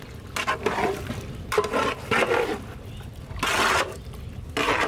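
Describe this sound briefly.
A spoon stirring thick, wet curry in a large aluminium pot: a series of short, irregular wet scraping and squelching strokes.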